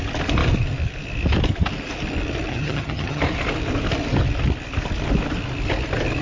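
Mountain bike rolling fast over rough ground: a steady rush of wind noise with the bike rattling and knocking irregularly over bumps.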